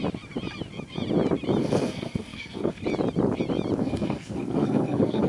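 Birds calling over and over in short, harsh, wavering notes, with wind buffeting the microphone underneath.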